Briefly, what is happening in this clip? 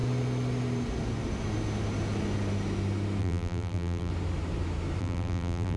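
Aerobatic plane's piston engine and propeller heard from inside the cockpit, running at a steady high power.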